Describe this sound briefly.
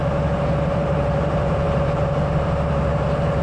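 Tractor engine running steadily, with a steady whine above it, as it drives the manure pit pump through the PTO to load a manure tanker.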